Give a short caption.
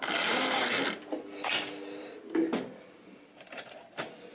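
Electric motor of a model Class 31 diesel locomotive whining steadily as it runs along the track, with scattered clicks from the wheels on the rails.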